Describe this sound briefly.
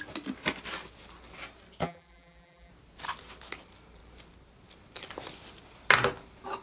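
Diced raw tuna and nori being stirred with soy sauce in a small ceramic bowl.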